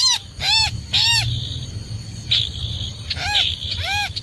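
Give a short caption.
Repeated call of a rail of the kind trapped as 'chàng nghịch' (red-eyed crake).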